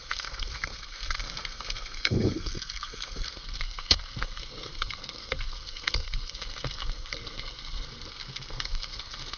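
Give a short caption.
Water gurgling and sloshing, with many scattered sharp clicks and a couple of heavier knocks.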